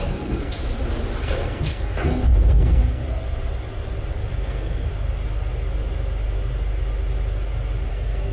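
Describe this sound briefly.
1980s Hitachi lift.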